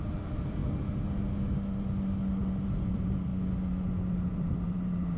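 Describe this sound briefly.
Yamaha MT-09 Tracer's inline three-cylinder engine running on the move, with wind and road noise.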